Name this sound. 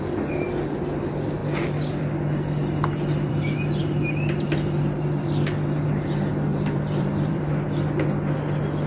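bird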